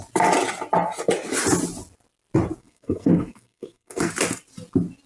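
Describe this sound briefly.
Sealed trading-card boxes being unwrapped and opened by hand: plastic wrap tearing and crinkling, with cardboard lids and foam inserts handled, in short separate bursts and two longer stretches of rustling.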